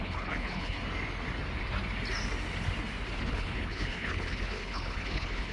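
Open-air wetland ambience: a steady low rumble with a few faint, short bird chirps scattered over it, every second or two.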